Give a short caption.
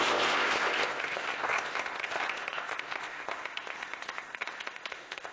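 Audience applauding: a dense burst of clapping that thins out into more scattered, separate claps.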